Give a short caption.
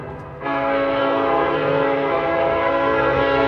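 Horn of CN 8007, an EMD SD70M-2 diesel locomotive, sounding a series of blasts, including a long, long, short, long sequence like a grade-crossing signal, as the train approaches.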